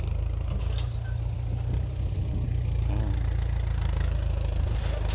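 Ford 6610 tractor's four-cylinder diesel engine running steadily, a deep even drone.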